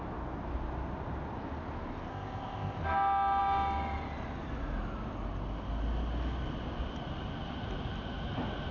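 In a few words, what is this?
train horn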